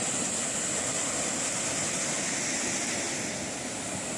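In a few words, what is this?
waves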